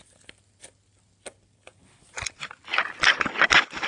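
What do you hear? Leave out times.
Blue slime being kneaded and squeezed by hand, giving scattered sticky clicks and pops.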